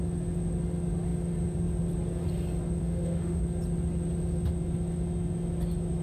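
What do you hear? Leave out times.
Cabin noise of a Boeing 717-200 taxiing: its rear-mounted Rolls-Royce BR715 engines running at low taxi power, a steady hum and rumble with a thin high whine.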